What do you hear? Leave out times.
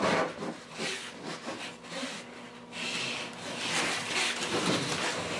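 White foam insulation sleeve on a copper A/C line set rubbing and scraping as it is handled and fed into a wall opening, in a series of uneven strokes.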